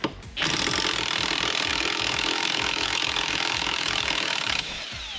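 Cordless impact wrench with an inch-and-an-eighth socket hammering on the front yoke nut of an NP231 transfer case. It starts about half a second in, runs loud and steady for about four seconds, then winds down as the nut comes off.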